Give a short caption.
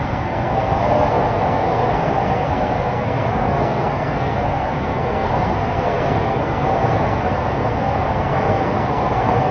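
On-board running sound of a JR West 521 series electric multiple unit, heard in motor car KuMoHa 521-34: a steady rumble of wheels on rail and motor as the train runs along.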